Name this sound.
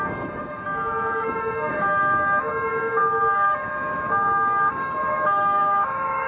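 siren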